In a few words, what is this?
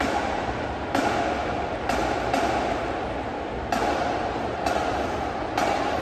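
drums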